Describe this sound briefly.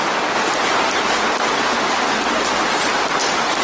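Steady rain falling on wet ground: an even hiss with many separate drop ticks scattered through it.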